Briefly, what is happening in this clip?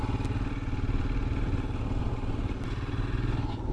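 Royal Enfield Himalayan's 411 cc single-cylinder engine running at low road speed, its firing pulses making a steady, even low beat.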